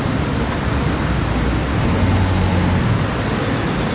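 Grenoble tram approaching from a distance on grass track: a low steady running hum with outdoor background noise, a little stronger about halfway through.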